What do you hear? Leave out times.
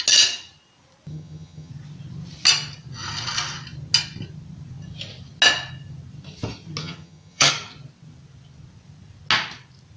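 Crockery and cutlery handled on a marble countertop: a plate, a fork and a glass tart dish set down and moved, giving about eight sharp, separate clinks and knocks.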